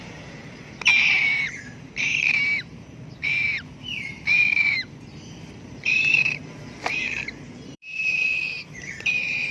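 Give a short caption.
Two-month-old parrot chick calling over and over.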